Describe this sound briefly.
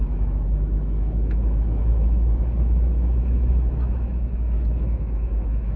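A car driving on a sandy, unpaved desert track: steady engine and tyre noise with a heavy deep rumble.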